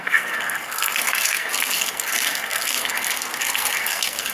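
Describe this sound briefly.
Water gushing from an open outdoor tap and splashing onto cupped hands and a tiled basin as a man washes his hands and face. The splash rises and falls as his hands move in and out of the stream, with a few brief lulls.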